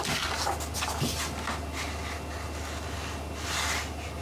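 Printer paper rustling as a sheet is handled and slid into a printer's paper tray, with a couple of light clicks between one and two seconds in.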